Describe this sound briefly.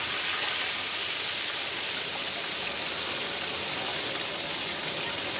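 Chicken pieces deep-frying in a large iron kadai of hot oil, which sizzles in a steady hiss.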